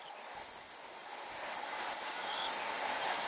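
Container freight wagons rolling past over a steel truss railway bridge: a steady rushing noise with a short dip about half a second in.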